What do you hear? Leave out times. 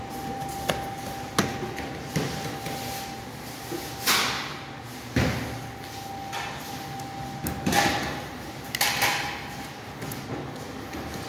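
Bakery work noise: a steady machine hum under scattered knocks, thumps and short clatters as dough is pressed and laid on metal baking trays.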